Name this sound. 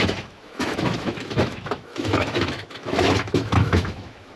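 footsteps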